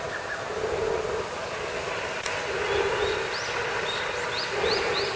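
A bird calling a run of short rising high notes, about three a second, through the second half, over a steady outdoor hiss.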